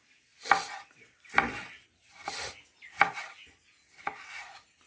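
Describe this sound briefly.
Cleaver-style kitchen knife chopping tomato on a wooden chopping board.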